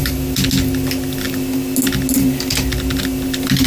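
Computer keyboard typing: faint, irregular key clicks over a faint steady low hum.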